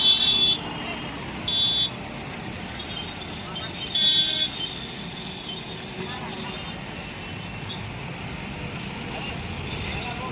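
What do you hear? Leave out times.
Traffic jam: a steady rumble of idling and slow-moving engines, cut by repeated short vehicle-horn toots.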